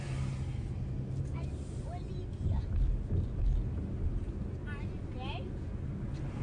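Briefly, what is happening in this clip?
Car driving, heard from inside the cabin: a steady low engine and tyre rumble.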